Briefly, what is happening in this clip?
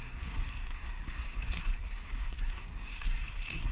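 Brompton folding bicycle being ridden on pavement, with wind rumbling on the microphone and irregular clicks and rattles from the bike.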